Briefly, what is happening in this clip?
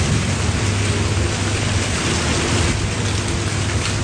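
Monsoon rain falling steadily, an even hiss of drops on surfaces with a steady low rumble underneath.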